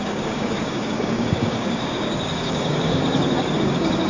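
Insects chirring in the grass: a steady, rapidly pulsing high trill over a faint, even outdoor background noise.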